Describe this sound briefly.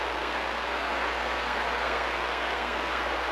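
CB radio receiver hissing with steady static on an open, unmodulated channel between transmissions, over a low steady hum.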